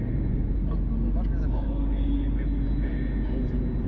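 Steady low road and engine rumble inside a moving Mercedes-Benz car's cabin.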